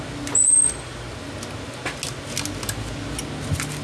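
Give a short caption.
Small clicks and light scrapes of a plastic spudger prying at connectors on a phone's mainboard during disassembly.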